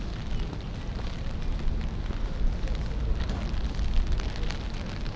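Outdoor wet-street ambience on a rainy night: a fluctuating low rumble of wind buffeting the phone's microphone, with crackle and scattered small ticks. A short high squeak comes near the end.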